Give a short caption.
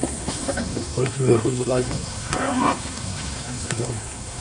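Speech.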